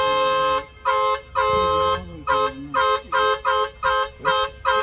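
Truck horn honking at a wild elephant blocking the road: a long blast, two shorter ones, then a quick run of short toots about three a second, stopping just before the end.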